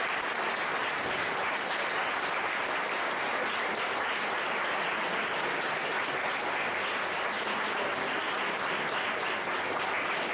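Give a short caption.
Audience applauding steadily.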